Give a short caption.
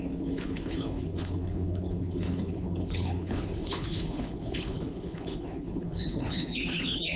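Close-up chewing and crunching of crispy fried dried fish (bulad) with rice, in scattered crackles.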